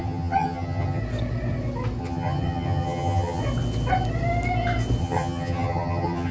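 A sedated dog whining and whimpering in short high-pitched calls, the loudest about half a second in. A faint steady high tone sounds twice in the middle, over a low steady hum.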